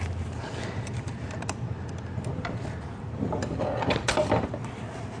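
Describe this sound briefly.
Small metal clicks and clinks as a washer and the reverse drum hub are worked loose by hand inside an automatic transmission case, the parts jammed where rubbing has flared the aluminium.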